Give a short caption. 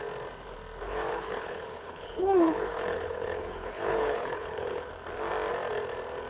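Corded handheld electric massager running with a steady motor hum.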